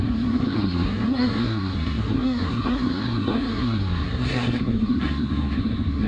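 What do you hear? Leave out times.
2011 Yamaha R1's crossplane inline-four with a K-Factory titanium race exhaust, ridden at low speed.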